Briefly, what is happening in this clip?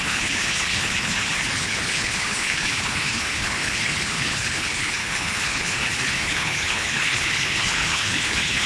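Natural gas under pressure jetting from a gas wellhead's side outlet where the blanking plug has burst: a loud, steady, high hiss that never lets up.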